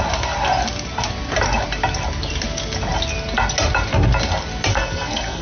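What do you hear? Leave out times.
Garlic cloves sautéing in oil in a nonstick frying pan, sizzling while a wooden spoon stirs them.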